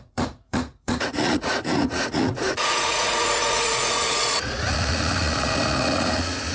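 Woodworking tool sounds on wood: a few sharp knocks about three a second, then quicker stroke-by-stroke sawing. From about three seconds in comes a dense, steady noise that changes about five seconds in and cuts off suddenly at the end.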